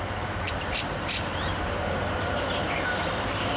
桃米里, Puli Township, Nantou County - Birds singing
In the stream, Traffic Sound, Birds singing
Zoom H2n MS+XY